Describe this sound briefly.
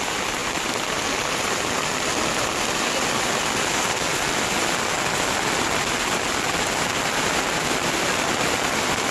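Heavy rain pouring down steadily: a dense, even hiss with no break.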